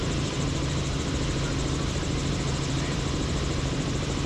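Helicopter in flight: a loud, steady engine and rotor drone with a constant low hum and no change in pitch.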